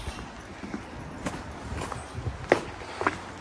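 Footsteps of a person walking across a wooden deck and onto concrete: light, separate steps about two a second, starting about a second in.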